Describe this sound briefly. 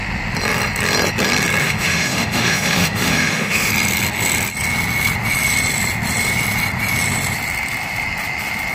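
Wood lathe running with a steady high whine while a hand chisel cuts a spinning wooden blank for an idler wheel.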